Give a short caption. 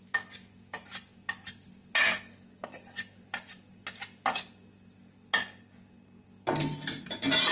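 A metal spoon scraping and clinking against a stainless steel colander as cooked white rice is spooned out into a bowl: irregular, sharp knocks and scrapes, a few much louder than the rest.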